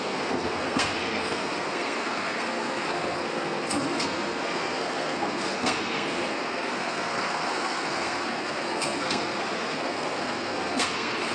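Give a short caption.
Open-die forging press working a red-hot ring on a mandrel.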